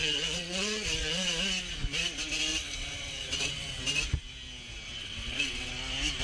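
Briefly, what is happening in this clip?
KTM 125 SX two-stroke motocross engine revving hard and dropping back over and over as the rider works the throttle and shifts around the track.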